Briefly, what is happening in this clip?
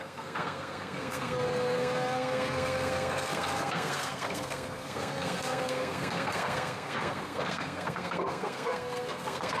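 JCB 3DX Plus backhoe loader's diesel engine running under load while its hydraulic arm works the bucket into soil and rubble around an iron pole, with a steady whine and frequent irregular clanks, scrapes and crunches of the bucket against earth, stones and metal.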